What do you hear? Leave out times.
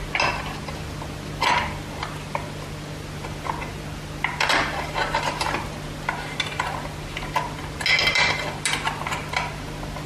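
Irregular clicks, taps and light metallic knocks as the pressed-steel push arms and blade of a toy bulldozer are handled and fitted into place, some in quick clusters.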